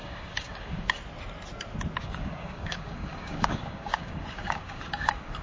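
A fork clicking, tapping and scraping against tableware while eating, in irregular light clicks over a low rumble.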